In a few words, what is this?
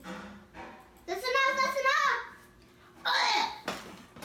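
child voice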